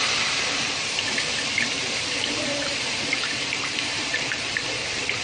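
Hot oil sizzling in a deep-frying pan, with scattered small pops and crackles, as fried sliced onions are lifted out with a wire skimmer and oil drips back into the pan.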